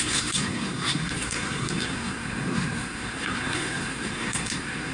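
Small plastic-and-metal lamp module handled in cotton-gloved hands: light rubbing with scattered sharp clicks and ticks, the loudest pair about half a second to half a second in and another pair about four and a half seconds in.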